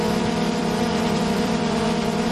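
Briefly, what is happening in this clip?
Drone's electric motors and propellers buzzing steadily at a constant pitch, heard through its own onboard camera.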